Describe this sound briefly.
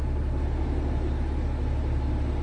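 Scania G tractor unit's diesel engine idling steadily at around 600 rpm, heard from inside the cab.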